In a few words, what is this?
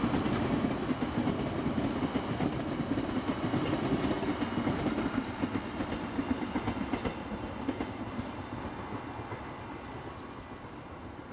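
freight train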